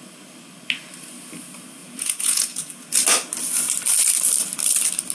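Foil trading-card pack crinkling as it is picked up and handled, starting about two seconds in and growing busier toward the end, with one sharp click partway through.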